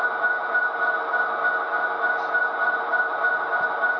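Steady diesel engine sound from the Soundtraxx Tsunami DCC sound decoder in an HO-scale Athearn Genesis SD70ACe model locomotive, played through its small onboard speaker: an even hum with a strong high ringing tone.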